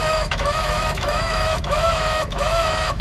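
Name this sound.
machine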